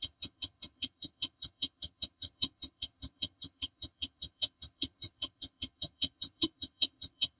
Ticking Stopwatch
A ticking analog stopwatch. No frills. Can be looped.
Analog-Stopwatch, Beat, Frenetic, Pulse, Stopwatch, Ticking, Timer